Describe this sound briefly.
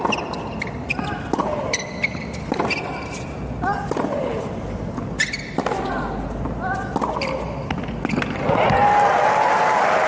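Tennis ball struck back and forth by rackets in a long baseline rally on a hard court, each hit a sharp pop with the bounces in between.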